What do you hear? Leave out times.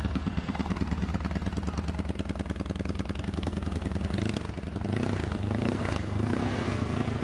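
Honda CG motorcycle's single-cylinder four-stroke engine idling as it warms up on its first start of the day.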